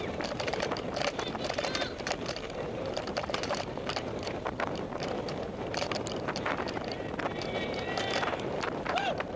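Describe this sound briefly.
A mountain bike ridden fast on a dirt road, heard from a bike-mounted camera.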